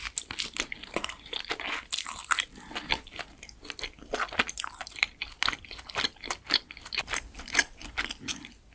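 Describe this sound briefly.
Close-miked biting and chewing of a glazed doughnut filled with mugwort whipped cream.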